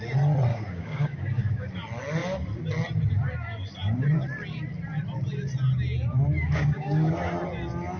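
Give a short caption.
Demolition derby car engines running and revving in the arena, under a constant layer of crowd voices.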